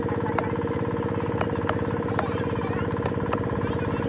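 Curved cleaver chopping fish on a wooden log block: a series of sharp knocks, roughly every half second, over the steady hum of an idling engine.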